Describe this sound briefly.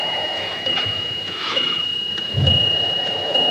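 Wind howling outside the building, rising and falling in long gusts.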